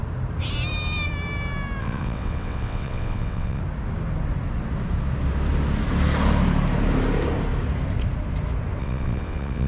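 A stray cat meows once for food, one long call that falls in pitch about half a second in. Street traffic rumbles underneath and swells as a vehicle passes around six seconds in.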